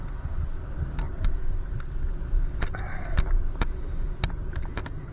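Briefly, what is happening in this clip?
Wind and road rumble from a bicycle ride, steady and low, with irregular sharp clicks and ticks throughout.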